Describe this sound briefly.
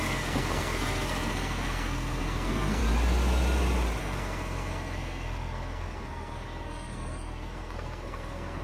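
Automated side-loader garbage truck running close by: a steady diesel drone under whines that rise and fall from its hydraulics.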